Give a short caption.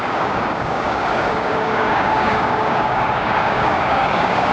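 Motorway traffic passing by, lorries and cars: a continuous rush of tyre and engine noise that swells and fades as vehicles go past.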